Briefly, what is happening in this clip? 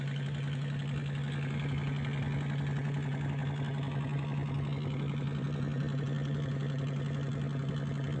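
A fishing boat's engine running steadily while the boat is under way, a constant low drone, with water rushing past the hull.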